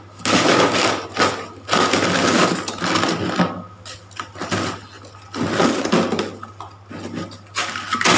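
Plastic bags of frozen fish crinkling and rustling in a styrofoam box packed with ice, while a knife cuts and scrapes at them. The rustling comes in irregular bursts, with a few sharp taps.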